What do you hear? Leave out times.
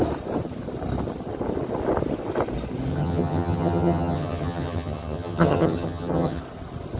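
An off-road 4x4's engine working hard as it climbs a steep, loose gravel slope, the revs rising and falling unevenly.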